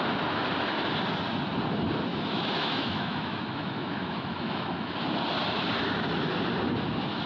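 Storm surf breaking and washing up close by: a continuous rush of churning water that swells louder about every three seconds as each wave surges in.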